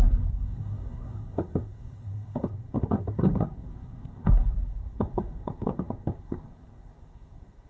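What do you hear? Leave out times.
Fireworks going off close by.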